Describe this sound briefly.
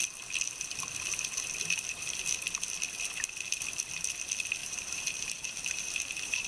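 Scuba diver breathing through a regulator underwater.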